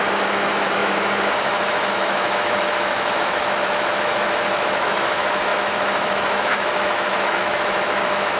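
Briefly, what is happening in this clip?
An engine running at a steady speed, a constant drone with a few steady hum tones.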